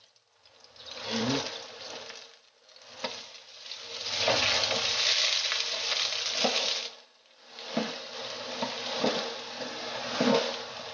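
Minced garlic sizzling faintly in hot oil in a nonstick frying pan, with a spatula scraping and tapping the pan as it is stirred. The sound drops out briefly twice.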